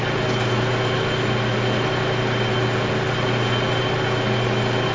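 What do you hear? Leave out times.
Metal lathe running with a brass valve body spinning in the chuck: a steady low hum.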